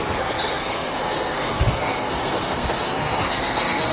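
A garden's outdoor background with scattered bird chirps. About three seconds in, a bird starts a fast run of short, high, falling notes, several a second.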